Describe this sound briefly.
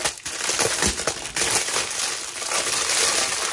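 Small plastic packets of diamond-painting drills crinkling as they are handled, with a few sharper rustles.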